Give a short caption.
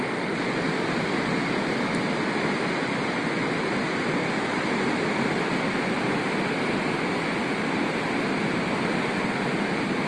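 The Clark Fork River in spring flood: fast, high water rushing and churning around trees and concrete bridge piers, a steady, unbroken roar of water.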